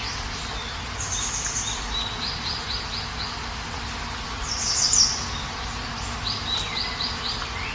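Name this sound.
rain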